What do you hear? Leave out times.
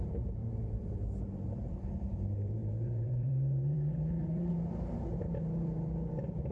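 BMW E46 330Ci's 3.0-litre straight-six with the rear silencer (back box) deleted, heard from inside the cabin while driving.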